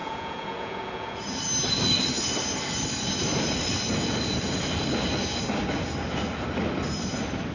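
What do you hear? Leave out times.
Wheels of a DB class 147 electric locomotive and its double-deck coaches squealing on the rails as the train moves slowly, with a low rumble underneath.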